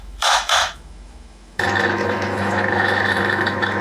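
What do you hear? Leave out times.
A few sharp clicks as the drill's keyless chuck is tightened on a bit.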